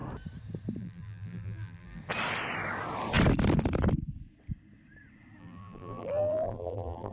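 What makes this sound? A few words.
water splash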